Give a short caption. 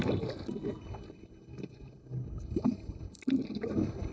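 Scattered knocks and handling noises on a fishing boat's deck.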